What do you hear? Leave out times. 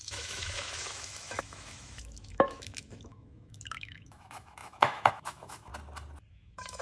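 Prawns with their heads and shells frying in oil in a pan. There are two long stretches of sizzling.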